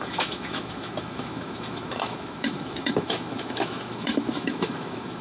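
Handling noise: about a dozen light, irregular clicks and taps, most of them in the second half, over faint room tone.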